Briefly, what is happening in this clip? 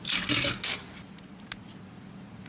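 LEGO plastic pieces being handled.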